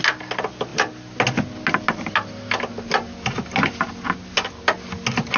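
A 13 mm wrench clicking irregularly, a few sharp metallic clicks a second, while it works a stiff strut top-mount locking nut loose in short swings.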